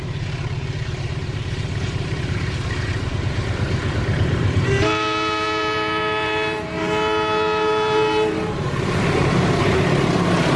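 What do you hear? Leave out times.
Two diesel locomotives coupled together approach, their engine sound growing steadily louder.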